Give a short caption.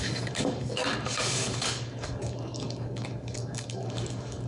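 Handling noises.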